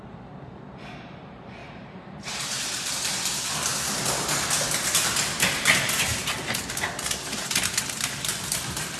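A small dog's claws clicking rapidly on a hard plank floor as it runs, a dense patter of sharp clicks over a hiss that starts suddenly about two seconds in, after a quiet start.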